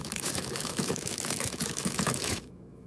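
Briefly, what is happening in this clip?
Close handling noises of makeup items and packaging: a few sharp clicks.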